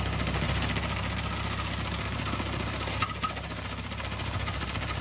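Swaraj 744 tractor's diesel engine running under load in low first gear, driving a PTO-powered Chopking banana shredder whose rotor chops through banana stems with a steady, rapid clatter. Two sharp knocks a little after three seconds in.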